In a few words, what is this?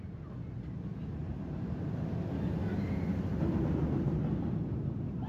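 roller coaster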